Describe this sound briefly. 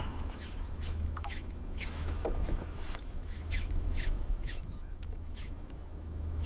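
Wind rumbling on the microphone, with scattered light clicks and knocks.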